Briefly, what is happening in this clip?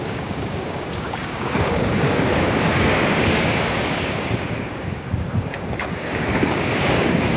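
Sea surf breaking and washing up the sand, swelling and easing in several surges, with wind buffeting the microphone.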